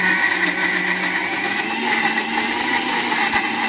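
Electric mixer grinder (mixie) running steadily, blending chopped tomatoes into a paste in its steel jar.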